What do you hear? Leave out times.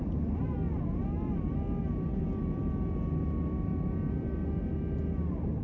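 Airbus A320 jet engines at takeoff power, heard from inside the cabin: a loud, steady noise as the airliner rolls down the runway and climbs away.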